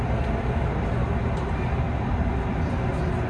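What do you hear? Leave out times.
Train interior noise: a steady rumble of wheels and running gear, with a faint tone sliding slowly down in pitch as the train slows.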